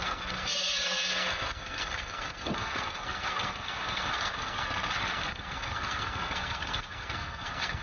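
Vintage John Deere two-cylinder tractor engine running steadily, driving a buzz saw. About half a second in there is a short, louder burst as the blade bites into a log.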